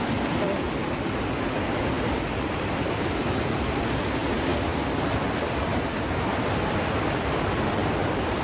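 Fast water rushing and churning white through a water ride's flume channel, a steady loud rush.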